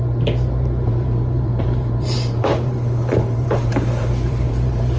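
Footsteps in sneakers on a wooden floor: a few scattered taps, a sharp knock a little past two seconds in, then three quicker, softer taps as the walker stops and kneels, over a steady low hum.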